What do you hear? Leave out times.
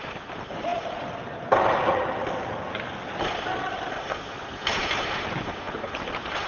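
Ice hockey play in an indoor rink: skates scraping the ice and sticks and puck clacking.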